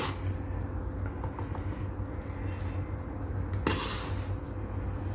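Metal spoon scraping against a small bowl as dough is scooped and pressed into it, two short scrapes about four seconds apart, the first just after the start.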